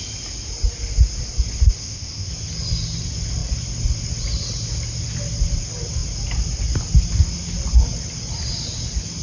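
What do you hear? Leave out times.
Insects chirring steadily in a high, constant drone.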